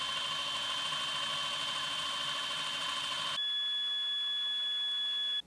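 A small electric drill runs with a steady high whine as a twist bit drills out the rivet post on a diecast toy car's zinc base. The pitch steps up slightly about three and a half seconds in, and the sound cuts off abruptly near the end.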